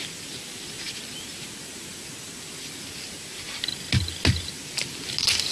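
Four sharp clicks and snaps, bunched in the last two seconds and the last one loudest, as a metal tool pries and cuts at the casing of a mobile phone battery.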